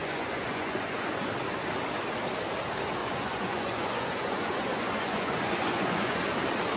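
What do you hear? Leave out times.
Stream water rushing over rock rapids at a small waterfall.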